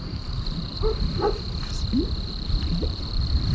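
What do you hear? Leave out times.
Pond ambience: a steady high-pitched insect drone with scattered short animal calls, likely frogs, over it.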